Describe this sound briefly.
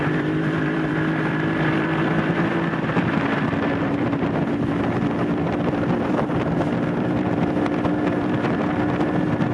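Bass boat's outboard motor running at a steady cruising speed, with wind buffeting the microphone.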